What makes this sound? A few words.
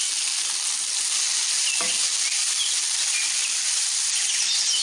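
bird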